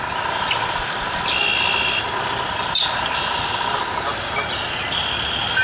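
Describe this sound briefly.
Small birds calling in the marsh: repeated short, high, buzzy calls.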